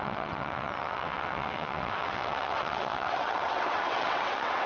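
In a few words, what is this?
diesel train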